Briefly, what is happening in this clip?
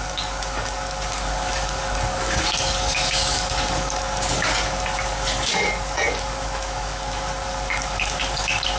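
Gram-flour fritters (phulkiyan) frying in hot oil on a flat iron griddle: a steady sizzle with scattered crackles and pops of spitting oil.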